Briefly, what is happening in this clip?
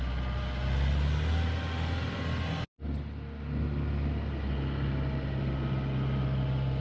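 Farm tractor with a front loader running: the engine idles steadily.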